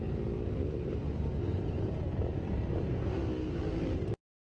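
Several dirt bike engines running and revving together over a heavy low rumble, pitch rising and falling; the sound cuts off suddenly a little over four seconds in.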